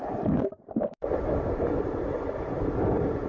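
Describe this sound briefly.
Muffled rush of stream water heard through an underwater camera.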